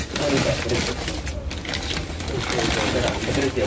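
Plastic wrapping rustling and crinkling as brass vessels are handled, with voices in the background.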